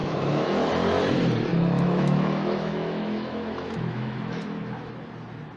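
American-brand blender's electric motor running briefly, with a low wavering hum and a hiss of brush noise. It comes up quickly, is loudest in the first two and a half seconds, then dies away gradually.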